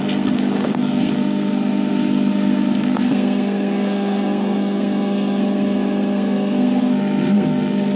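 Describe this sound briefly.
Hot air gun's blower motor running with a steady hum, heating the earbud's plastic shell to soften its glue.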